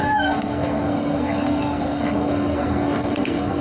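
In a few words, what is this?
cat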